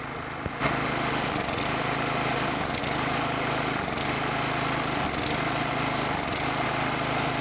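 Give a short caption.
Small single-cylinder petrol engine running steadily under load, driving a mill that grinds green leaves fed into it by hand.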